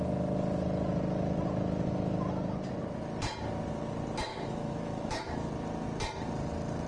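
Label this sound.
hammer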